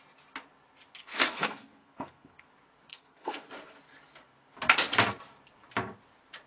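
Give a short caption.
Bunches of short scrabbling knocks and rattles: a cat clawing and pawing at the plastic case of a computer tower.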